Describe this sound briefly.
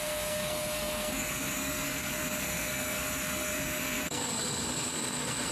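Turbine noise from a C-130 Hercules: a loud, steady roar with a high, even whine.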